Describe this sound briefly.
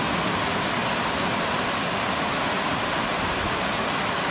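Steady rush of flowing water from the small cascade of Nomizo Falls and the shallow stream below it, with a few sudden steps in loudness.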